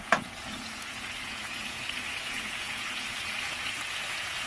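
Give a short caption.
Oyster-sauce gravy simmering in a nonstick frying pan with a steady bubbling hiss.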